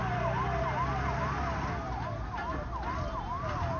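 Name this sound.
siren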